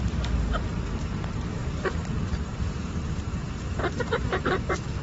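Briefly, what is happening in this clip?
Hens clucking softly as they peck at a banana through chicken wire.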